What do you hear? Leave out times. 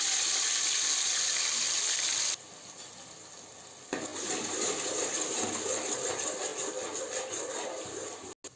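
Hot oil sizzling loudly in an aluminium pressure cooker as food fries, in three stretches broken by sudden cuts.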